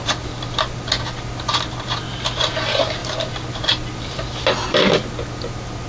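Light clicks and ticks of a small screwdriver and the plastic case of a 7-inch portable LCD TV being worked on and handled, with a louder clatter about five seconds in.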